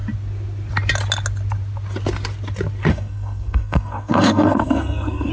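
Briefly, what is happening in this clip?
Scattered clicks and clinks from handling a coiled power cord and an aerosol can.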